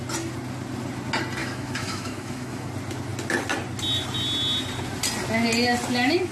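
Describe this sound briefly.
Steel spatula stirring amaranth greens frying in a kadai, with scattered sharp clicks and scrapes of metal on the pan, over a steady low hum.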